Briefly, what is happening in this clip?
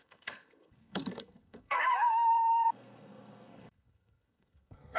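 Shetland sheepdog barking.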